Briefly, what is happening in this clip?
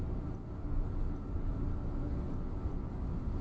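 Inside a Yutong coach cruising on a motorway: steady engine drone and tyre rumble with a constant hum.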